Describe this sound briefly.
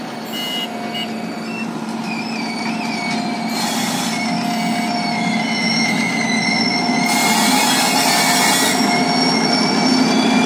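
Freight train hauled by an electric locomotive approaching, growing steadily louder.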